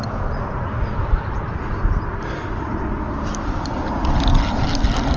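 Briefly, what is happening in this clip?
Wind buffeting the microphone as a steady low rumble.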